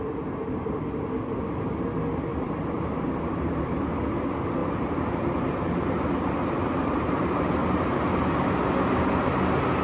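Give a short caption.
Subway train approaching through the tunnel and pulling into the station.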